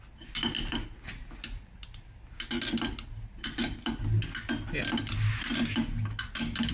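Metal clinks and scrapes of a spanner working the nuts on a steel clamping plate, loosening it to free the concrete sample. A few clinks come about half a second in, then a busier run of clinking from about three seconds on.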